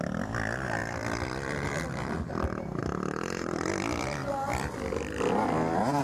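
Motocross bike engines revving as riders go past, the pitch rising and falling with the throttle. Near the end one engine revs up and down quickly several times.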